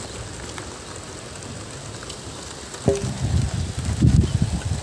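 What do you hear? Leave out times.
Sharp wooden knocks and cracks as the pole railing of a small wooden hut is struck and wrenched apart, coming in irregular clusters with quieter pauses between.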